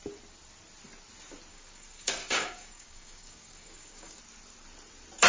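Freshly added sliced onions sizzling softly in hot oil in a kadai, with two short clatters about two seconds in. Near the end a loud clatter of a metal spoon against the pan begins as the onions are stirred.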